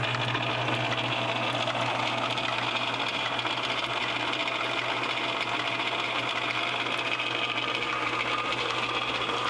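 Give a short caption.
West Capper bottle-cap crimping machine running: a steady low motor hum under a constant loud hiss.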